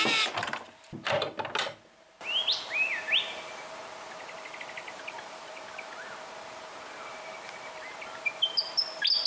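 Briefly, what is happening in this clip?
Edited sequence of bird calls.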